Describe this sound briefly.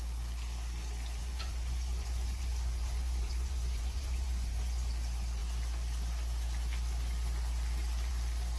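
Fish strips sizzling and bubbling in hot oil and lemon juice in a frying pan, over a steady low hum.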